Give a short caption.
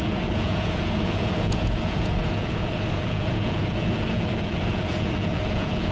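Car driving, heard from inside the cabin: steady road and engine noise with a constant hum, and a few brief knocks along the way.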